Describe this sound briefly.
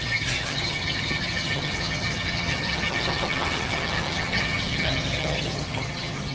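Steady hiss of running water over a low, even hum.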